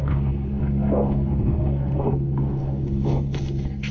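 Bernese mountain dog growling low and steadily in a tug-of-war over a stick, heard close up from a camera strapped to the dog. The growl breaks off briefly about halfway through, and a few short higher noises and clicks sound over it.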